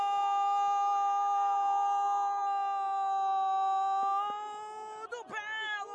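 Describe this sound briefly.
A football commentator's drawn-out goal cry.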